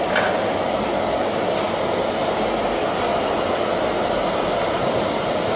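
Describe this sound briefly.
Butane gas torch flame hissing steadily as it is played over sea urchins on a wire grill.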